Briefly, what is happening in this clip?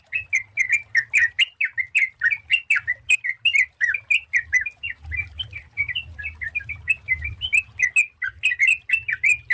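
Yellow-vented bulbul (trucukan) singing continuously: a fast, unbroken stream of bubbly chattering notes.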